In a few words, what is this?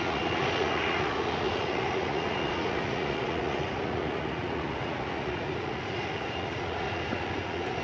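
jet engine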